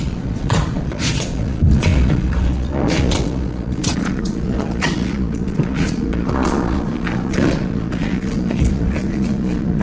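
Irregular light knocks and clicks of hands-on kitchen work, with one sharper knock about three-quarters of the way through; a steady low hum comes in about three and a half seconds in.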